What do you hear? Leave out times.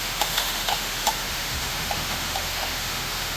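Steady rain falling, an even hiss.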